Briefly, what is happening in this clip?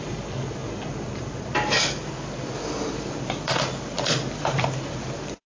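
Small clicks and taps of plastic and metal 3D-printer parts being handled and fitted by hand.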